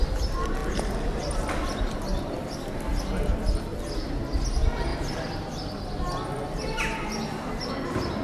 Soundscapes > Urban
Noon on the Piazza del Popolo, Montalcino, Italy
Noon at the Piazza del Popolo in Montalcino, Italy: indistinct conversations and bird sounds; the bells strike noon (12 times); then bells ring for about two minutes. Recorded with Zoom H1.
bells, Montalcino, Italy, Public-square, people, field-recording, birds